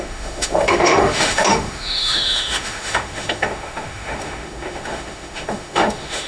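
Clinks, knocks and rubbing of metal parts and tools as an engine is worked into place on its mounts. The loudest knocks come in a cluster about a half to one and a half seconds in, and two short high falling squeaks follow, one just after and one near the end.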